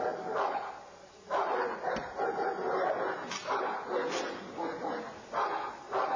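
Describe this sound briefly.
Guard dog barking over and over in quick loud runs.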